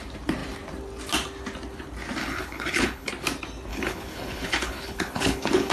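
Cardboard box being handled and opened by hand: scattered scrapes, taps and clicks of the cardboard lid and flaps, the sharpest about a second in, around three seconds and near the end.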